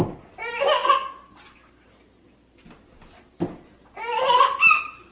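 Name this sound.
baby laughter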